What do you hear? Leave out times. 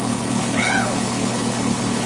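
Kitten meowing loudly and repeatedly, each call rising and falling in pitch.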